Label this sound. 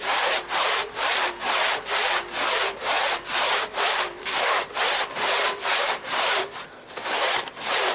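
hand saw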